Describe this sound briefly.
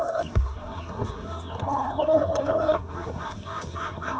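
Shamo chickens.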